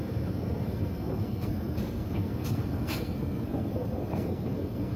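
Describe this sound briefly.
Train running along the track with a steady low rumble, broken by a few short sharp clanks.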